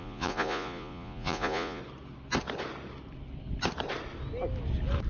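Pistol firing four single shots about a second apart, each followed by a fainter echo.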